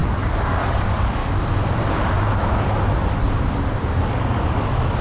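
Zero-turn riding mower's engine running steadily, with an even low hum.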